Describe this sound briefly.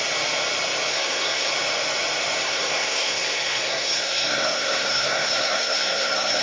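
Electric heat gun blowing steadily while it shrinks heat-shrink tubing over soldered wire leads.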